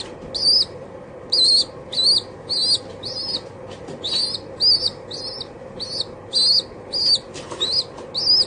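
Young pigeon squeaking: a run of short, high-pitched cheeps, about two a second, that stops abruptly near the end.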